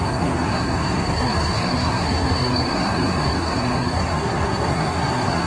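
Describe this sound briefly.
Siemens Charger diesel locomotive standing and idling: a steady engine hum.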